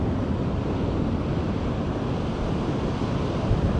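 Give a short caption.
Ocean surf breaking and washing over a rocky shoreline as a steady rush of noise, with some wind noise on the microphone.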